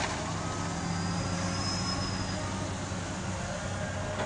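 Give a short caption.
Diesel engines of a Komatsu PC200 excavator and passing trucks running steadily, with a low hum underneath.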